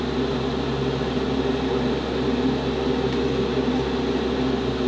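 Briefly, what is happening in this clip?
Airbrush hissing as it sprays lightened RLM 66 grey paint onto model cockpit parts, over a steady low machine hum.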